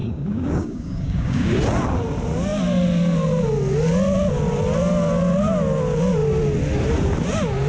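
Micro FPV quadcopter's brushless motors and propellers whining, the pitch following the throttle. It drops sharply at the start, climbs again about one and a half seconds in, then wavers up and down through quick manoeuvres.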